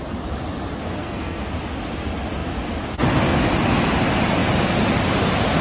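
Rushing water of a large river waterfall, Ohiopyle Falls: a steady, loud, even noise that jumps abruptly louder and fuller about three seconds in.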